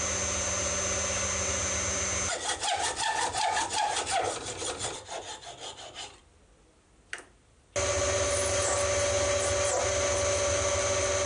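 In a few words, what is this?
lathe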